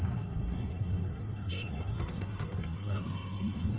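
Steady road and engine rumble inside a moving car in city traffic, with a short horn toot about one and a half seconds in.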